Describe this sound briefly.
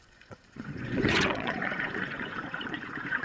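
Exhaled air bubbling out of a scuba regulator underwater.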